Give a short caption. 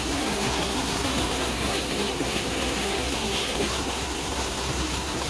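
Thick jet of water from a tractor-driven tubewell pump pipe pouring steadily into a concrete tank, a continuous rushing splash. Under it the tractor engine runs steadily, sped up to drive the pump. The newly bored well is being pumped for the first time under strong pressure.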